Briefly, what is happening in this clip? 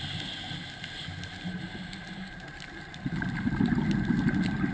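Scuba diver breathing through a regulator underwater.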